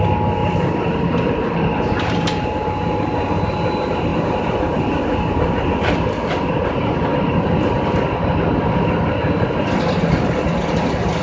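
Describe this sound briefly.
Machinery of a water-soluble fertilizer production line running: a steady mechanical noise with a low hum and two higher steady whining tones, broken by a few sharp clicks.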